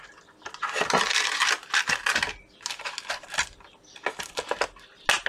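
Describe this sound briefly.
Unboxing handling noise: a cardboard box and plastic inner tray being slid, scraped and rustled, in short irregular bursts.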